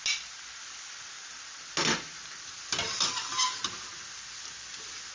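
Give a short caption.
Grated carrot and onion sizzling in oil in a non-stick frying pan, with a steady hiss.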